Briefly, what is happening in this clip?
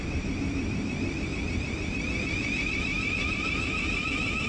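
Class 707 Siemens Desiro City electric multiple unit pulling out along the platform: a steady low rumble of wheels on rail.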